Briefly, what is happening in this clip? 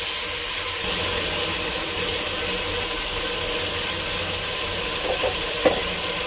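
Chicken pieces sizzling in hot oil with browned onion in a metal degchi, a steady frying hiss, with now and then the scrape and clink of a metal skimmer spoon stirring them against the pot.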